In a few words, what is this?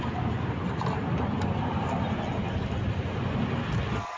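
engine, sanding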